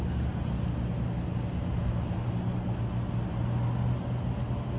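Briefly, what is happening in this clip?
Street traffic: a vehicle's steady low engine hum over general traffic noise.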